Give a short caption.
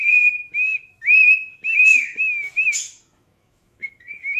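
Indian ringneck parakeet calling in quick runs of short, high chirps and whistles, with short pauses between the runs.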